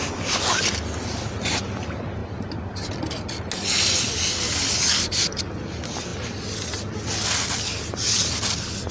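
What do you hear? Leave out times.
Continuous rubbing, rustling noise close to the microphone over a steady low hum.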